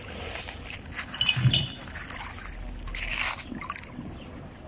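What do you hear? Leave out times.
Calm seawater splashing and lapping softly in irregular small swishes, as a child wades waist-deep and stirs the water.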